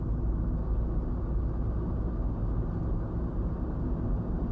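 Steady road and engine rumble of a car driving at highway speed, heard from inside the cabin through a dashcam microphone.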